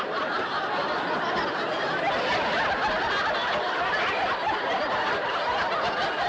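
Studio audience laughing, a long steady wave of crowd laughter.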